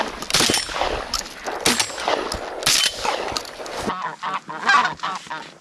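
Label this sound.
goose, shotgun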